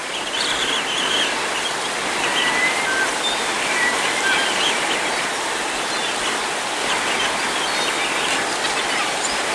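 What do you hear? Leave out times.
A large flock of gulls calling, many short cries and brief squeals overlapping over a steady background rush, with one short knock late on.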